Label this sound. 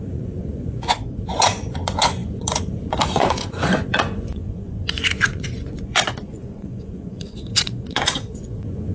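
plastic toy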